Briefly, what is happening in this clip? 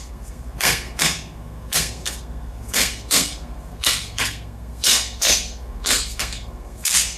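Palms slapping against forearms and wrists in a Wing Chun pak sao partner drill.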